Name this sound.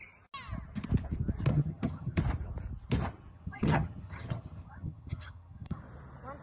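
air track mat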